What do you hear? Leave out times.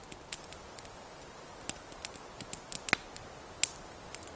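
Small wood fire in a hobo stove crackling.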